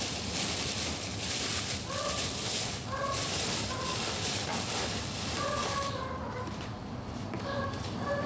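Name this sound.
rustling packets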